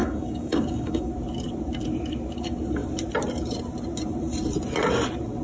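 Handling noise from threading yarn through a clay loom: a few light taps and clicks, then a louder knock about four and a half seconds in as the clay loom is turned over and set back down on the wooden tabletop.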